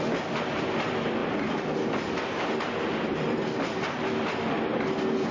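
Heavy-duty hexagonal gabion mesh weaving machine running: a loud, steady mechanical clatter of many clicks over a steady hum.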